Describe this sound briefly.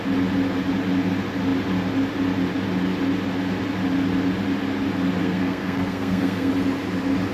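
Room tone: a steady low hum with a faint hiss running evenly throughout.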